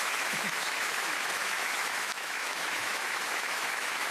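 Large seated audience applauding steadily, a dense even clatter of many hands.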